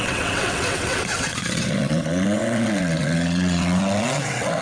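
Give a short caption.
Off-road 4x4's engine revving hard in two bursts as the vehicle claws up out of a mud pit, the pitch rising and falling.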